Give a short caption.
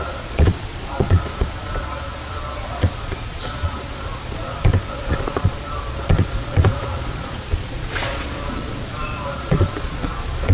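Computer mouse clicks and keyboard key presses: irregular, scattered sharp clicks over a faint steady hum.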